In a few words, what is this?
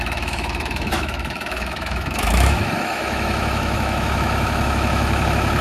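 tractor engine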